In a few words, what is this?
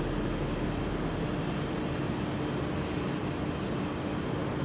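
cable connector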